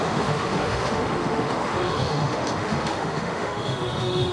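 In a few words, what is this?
traffic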